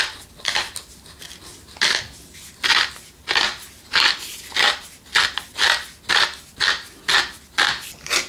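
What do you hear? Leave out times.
Wooden pepper mill grinding peppercorns.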